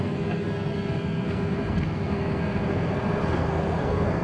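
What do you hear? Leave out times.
Diesel engine of a compact earthmoving machine running steadily at working speed, with a steady whine over it.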